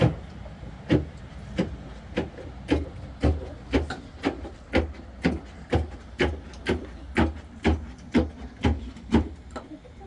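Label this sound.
pestle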